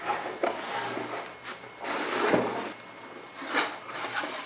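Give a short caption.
Cardboard headphone packaging being handled and opened: the outer sleeve slid off the box and the inner box opened, with soft rubbing and scraping of cardboard.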